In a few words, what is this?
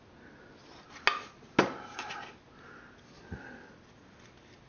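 carving knife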